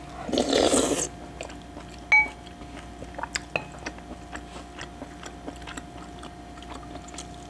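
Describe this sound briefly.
Close-miked eating of chicken porridge broth.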